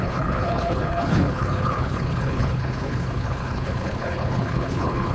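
Steady drone of a bus engine heard from inside the passenger cabin, with a faint whine that drifts slightly in pitch. There is a brief thump about one and a half seconds in.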